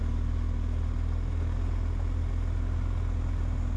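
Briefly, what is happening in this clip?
Off-road vehicle engine running continuously.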